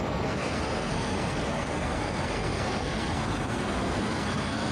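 Shallow jungle river rushing over rocks and rapids, a steady, even rush of water.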